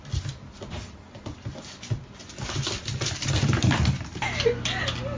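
A puppy and a cat play-fighting on a tile floor: irregular patter and tapping of paws, louder scuffling about two and a half to three and a half seconds in, with small dog sounds.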